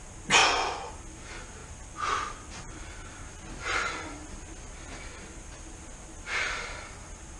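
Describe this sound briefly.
A man breathing hard after a set of kettlebell snatches.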